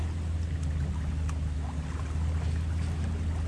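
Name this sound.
engine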